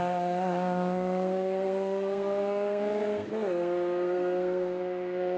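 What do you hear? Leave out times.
Small racing hatchback's engine pulling hard in a hillclimb run, its pitch climbing steadily as it revs up through a gear.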